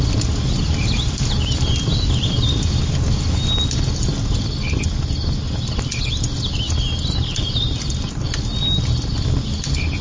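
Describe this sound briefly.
Log campfire crackling and popping over a steady low rush of flames.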